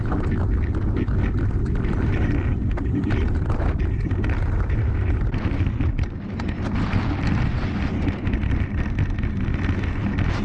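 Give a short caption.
Wind buffeting the microphone of a handlebar-mounted camera, over the rumble of a mountain bike's tyres on rough grass and dirt trail at speed.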